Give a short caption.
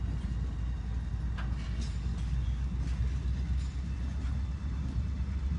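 Diesel locomotives, a BNSF GE ES44C4 and Norfolk Southern units, rolling slowly past as a light-engine consist, their engines running with a steady low rumble.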